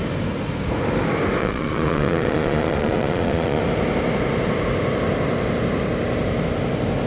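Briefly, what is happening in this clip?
Radio-controlled scale model wheel loader working in sand: a whining motor sound that rises and falls in pitch as it drives and lifts its bucket.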